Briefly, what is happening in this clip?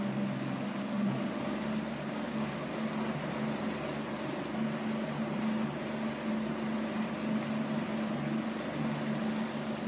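Tohatsu outboard motor running steadily under way.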